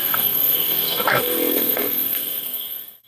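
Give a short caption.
Footsteps and rustling as a person walks on a tiled floor carrying a rolled mat, a few soft knocks over a steady faint high tone.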